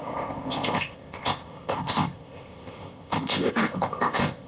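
Metal desk clamp of a microphone boom arm being set on the desk edge and its bolt tightened by hand: a soft rustle, then a series of sharp clicks and knocks, loudest in a quick cluster about three and a half seconds in.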